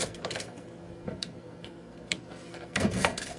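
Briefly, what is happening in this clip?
Kitchen knife slicing a leek into rings on a plastic cutting board.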